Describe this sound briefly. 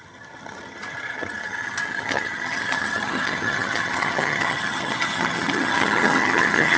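OO gauge model train running along the track.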